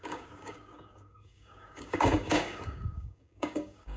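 Plastic knocks and a clack as a creamer pod goes into a Bosch Tassimo pod coffee machine and its lid is shut, two light clicks a second later, then the machine starting up with a steady hum near the end.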